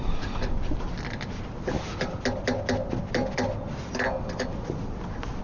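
Fingers tapping and flicking the metal fins of a roof-mounted LED light bar: a quick run of sharp metallic ticks and pings, most of them between about one and a half and three and a half seconds in. The pinging still sounds metallic with the rubber sound isolators in; the isolators make no difference to it.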